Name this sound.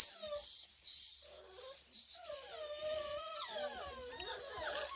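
puppies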